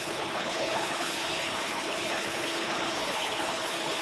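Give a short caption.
Boeing 777-300 airliner's twin jet engines running as it taxis close by: a steady rush with several held tones.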